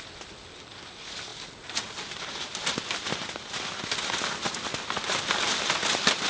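Ripe mulberries shaken from the tree and falling onto a plastic tarp: a dense patter of small ticks, sparse at first and thickening about one and a half seconds in.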